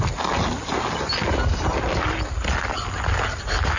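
Footsteps on a gravel walking track, an irregular run of short steps.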